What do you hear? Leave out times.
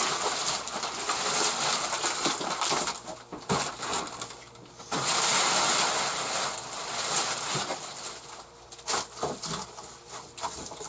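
Plastic-wrapped packages of meat being rustled and stacked into an upright freezer.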